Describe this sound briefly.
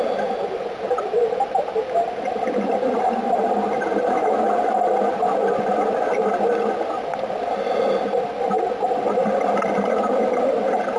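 Underwater scuba breathing: the regulator's gurgling exhaust bubbles and rhythmic breaths.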